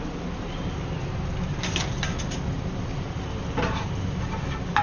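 A metal ladle scraping and clinking against a pan as a stew is stirred: a few scrapes about two seconds in, more near four seconds, and a sharper knock near the end. A steady low hum runs underneath.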